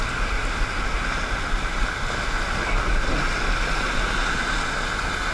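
Steady rushing of whitewater in Class III river rapids, heard from inside an inflatable raft as it runs through the waves.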